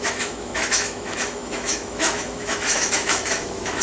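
A cat chewing and scuffling with a toy on a carpeted floor: a run of soft, irregular clicks and rustles.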